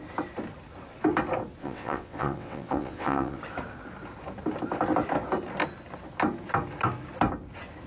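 Threaded ignition-switch bezel ring on a 1968 Chevrolet panel truck's dashboard being unscrewed by hand, making irregular clicks as the ring and switch turn against the dash.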